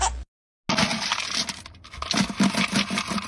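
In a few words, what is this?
dog kibble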